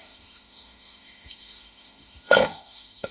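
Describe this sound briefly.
Hands mixing and kneading wet flour into naan dough in a plastic basin, with faint on-and-off squishing and crackling.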